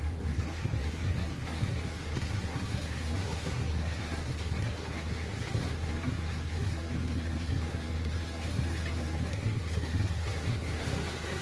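Heavy rain on a car's windscreen and body, heard from inside the moving car over the steady low rumble of the engine and tyres on the wet road.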